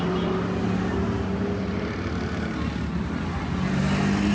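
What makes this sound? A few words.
vehicle engine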